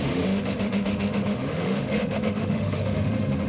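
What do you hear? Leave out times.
Several compact-car engines revving hard together, their pitches rising and falling as the demolition derby cars push and ram one another, with a few sharp knocks of impact.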